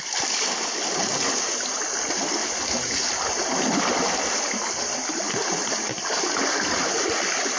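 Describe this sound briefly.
Shallow river water splashing and sloshing around wading legs, over the steady rush of the flowing river.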